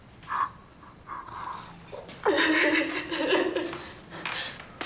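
A woman sobbing: short, catching breaths, then a loud wavering sob about two and a half seconds in that lasts about a second.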